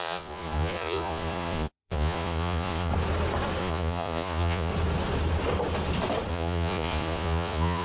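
Passenger train running, heard from inside the carriage as a steady low rumble. The sound cuts out for a moment about one and a half seconds in.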